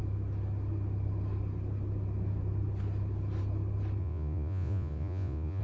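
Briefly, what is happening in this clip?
Steady low hum and rumble of a small bathroom exhaust fan.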